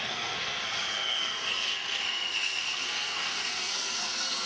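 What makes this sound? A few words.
jet airliner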